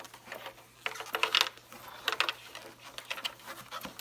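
A leather backgammon case being handled and packed, with leather rubbing and knocking in a few short bursts and a sharp knock near the end.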